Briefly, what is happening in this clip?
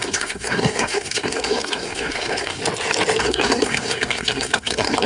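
Close-miked chewing: a person eating with the mouth full, a steady run of wet mouth clicks and smacks.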